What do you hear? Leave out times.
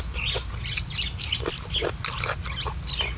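Close-up eating sounds: chewing and lip-smacking with many small irregular clicks, as apple snail heads from a papaya salad are chewed.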